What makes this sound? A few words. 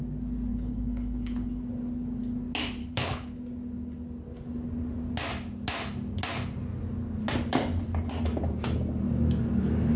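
hammer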